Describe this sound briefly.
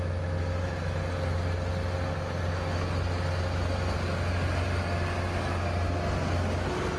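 Crawler-tracked rice combine harvester running steadily with a low drone, growing louder as it comes closer.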